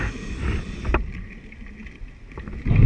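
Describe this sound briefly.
A scuba diver breathing underwater.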